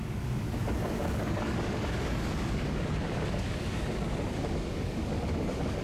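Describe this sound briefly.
JR Freight EF510 electric locomotive and a long rake of container wagons passing close by: a steady rumble with the clickety-clack of wheels over the rail joints.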